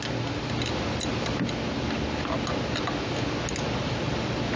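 Hand ratchet clicking in short, irregular strokes as it tightens a sensor's hold-down bolt.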